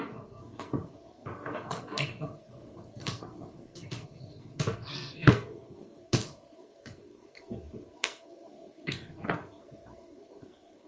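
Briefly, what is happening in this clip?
K'nex plastic rods and connectors being handled and snapped together: irregular clicks and light plastic rattles.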